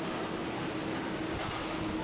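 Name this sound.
fence machine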